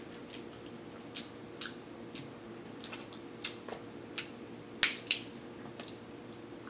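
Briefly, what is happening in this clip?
Snow crab legs being eaten by hand: shells cracked and snapped apart, the meat sucked and chewed, heard as scattered sharp cracks and clicks with soft mouth sounds.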